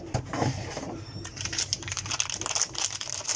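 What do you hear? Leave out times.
Plastic packaging crinkling and rustling in irregular bursts as it is handled and opened to unwrap a replacement laptop battery.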